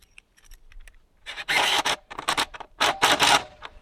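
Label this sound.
cordless drill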